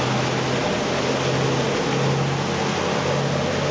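Motorboat engine running steadily, a low drone over a constant wash of wind and water.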